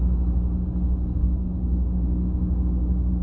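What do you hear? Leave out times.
Steady low drone of engine and road noise inside a moving car's cabin, with a faint constant hum.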